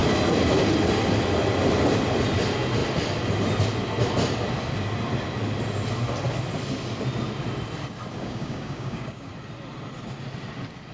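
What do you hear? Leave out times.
JR 115-series electric multiple unit departing.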